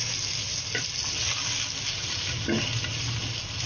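Halved kakrol (spiny gourd) pieces sizzling steadily in oil in a frying pan as a metal spatula turns them, with two short clicks of the spatula against the pan, about a second in and near the end.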